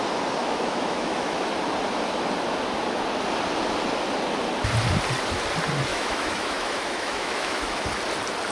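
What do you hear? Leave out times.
Steady rush of river water against and around an inflatable raft drifting downstream.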